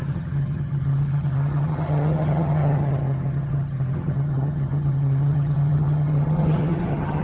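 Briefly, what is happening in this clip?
A BMW M340i's turbocharged 3.0-litre inline-six, heard from inside the cabin over road rumble.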